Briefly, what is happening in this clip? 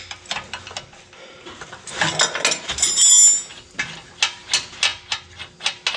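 Ratcheting wrench clicking in runs of quick strokes as a bolt is backed out of the front hub, with metal tool clinks between runs.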